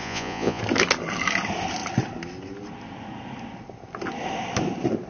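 Handling noise: a hand rubbing and bumping right at the camera's microphone, with scattered clicks and knocks.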